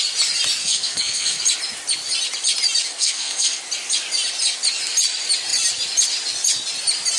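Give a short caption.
Hispaniolan woodpeckers calling.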